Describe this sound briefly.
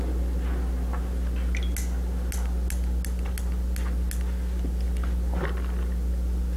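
Meeting-room tone.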